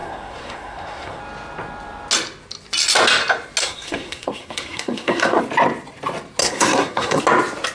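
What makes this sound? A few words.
blade on wood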